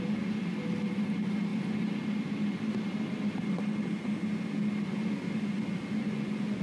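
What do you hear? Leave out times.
Steady cabin noise of a Boeing 777-300ER taxiing with its GE90-115B engines at idle, an even hum with a faint constant high whine running through it.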